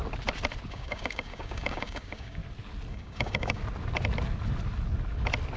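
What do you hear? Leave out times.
Heavy wind buffeting the microphone on a moving electric unicycle, over the rumble and crunch of its tyre on a loose dirt trail, with frequent small knocks and rattles from gravel and bumps.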